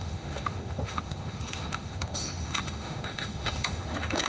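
Small screwdriver tightening screws into the base of a toy metal city bus: faint scattered clicks and scrapes, with two sharper clicks near the end.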